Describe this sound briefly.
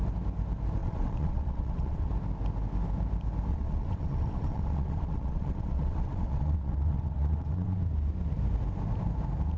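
GMC TDH-5106 transit bus's two-stroke Detroit Diesel engine idling in stop-and-go traffic, heard from inside the coach.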